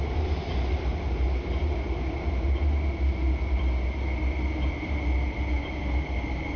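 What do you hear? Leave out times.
An MTR West Rail Line electric train runs into an underground station and brakes to a stop.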